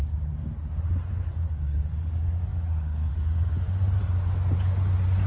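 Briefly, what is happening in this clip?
Jeep Wrangler's engine running low and steady.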